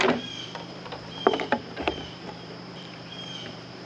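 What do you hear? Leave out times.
Scattered knocks and clatter of objects being handled.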